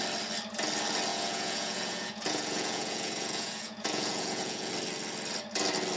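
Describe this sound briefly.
A turning tool cutting a spinning laminated wood blank on a wood lathe, over the lathe motor's steady hum.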